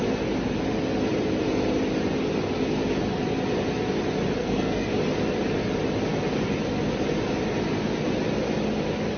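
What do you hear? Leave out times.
QD-600SA copper wire granulator running steadily: a constant loud machine din with a steady hum in it, unchanging throughout.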